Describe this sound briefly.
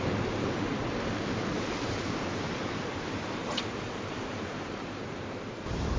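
Ocean surf washing against sea rocks, a steady rush of waves that swells and eases.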